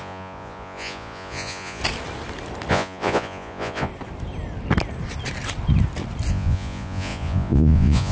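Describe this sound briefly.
Crunching footsteps on rail ballast and dry leaves, with knocks and scrapes from a phone being handled and set down on the ground.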